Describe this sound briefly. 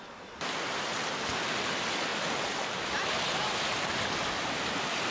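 River rapids: moving water rushing steadily, heard as an even hiss.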